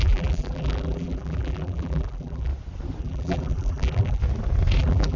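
Strong wind buffeting the camera microphone: a low, gusty rumble that swells and falls.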